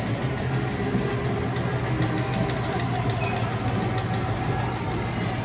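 Steady low hum of room ambience, even throughout with no distinct events.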